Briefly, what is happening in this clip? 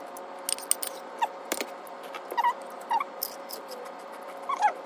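Close-miked eating: wet chewing, lip smacks and tongue clicks in short, irregular bursts while she eats from a metal spoon. A faint steady hum sits underneath.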